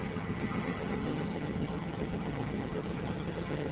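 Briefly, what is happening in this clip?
Indesit front-loading washing machine slowly speeding its drum up towards spin with an unbalanced load and suds in the drum.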